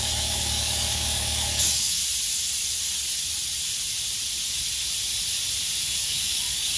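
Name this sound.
motor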